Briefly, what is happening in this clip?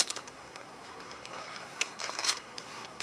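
A songbird whistles outdoors.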